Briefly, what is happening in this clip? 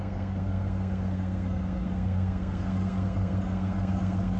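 Large diesel engine of heavy earthmoving machinery running steadily, a constant low drone.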